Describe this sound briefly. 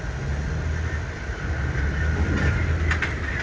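Freight cars of a long train rolling past: a steady low rumble of wheels on rail.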